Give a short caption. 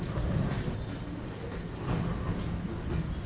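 Container-laden freight wagons rolling steadily past on the track: a continuous low rumble of wheels with clattering on the rails.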